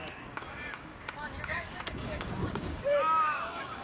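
Baseball game ambience: scattered shouted calls from players and spectators, with one louder, longer shout near the end, over many short sharp clicks.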